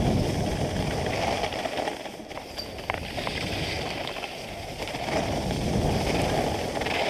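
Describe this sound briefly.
Wind rushing over the microphone while skiing downhill, mixed with the hiss and scrape of skis on groomed snow.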